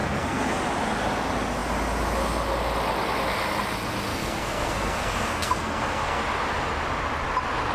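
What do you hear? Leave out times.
Diesel city buses in steady road traffic: a Scania L94UB bus pulls away.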